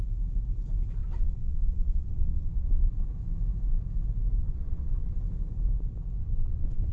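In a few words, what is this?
car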